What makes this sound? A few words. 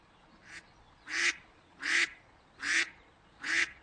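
duck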